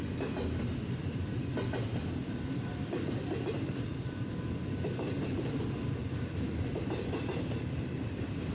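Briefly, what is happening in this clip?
BNSF freight train rolling past at trackside: a steady heavy rumble of wheels on rail with scattered clacks.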